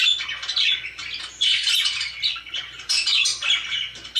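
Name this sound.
budgie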